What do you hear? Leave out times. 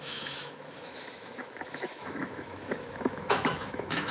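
Interior door hardware clicking and knocking as a door is pushed through.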